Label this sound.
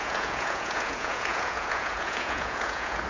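applause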